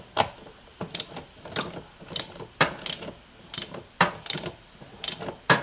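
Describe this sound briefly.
Socket ratchet wrench clicking in short bursts as a bolt on a washing machine's motor belt adjuster is tightened a little, locking in the freshly set drive-belt tension.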